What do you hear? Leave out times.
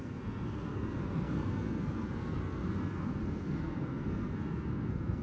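Boeing 757-200's jet engines running as it taxis.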